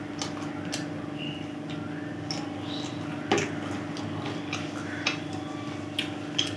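Close-miked eating sounds: someone chewing biryani and working the rice by hand, heard as irregular sharp clicks and smacks over a steady hum. The loudest click comes about halfway through.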